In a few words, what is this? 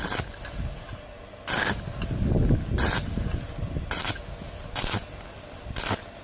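welding arc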